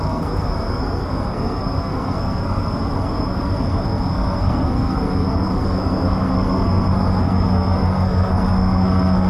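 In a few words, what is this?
vehicle engine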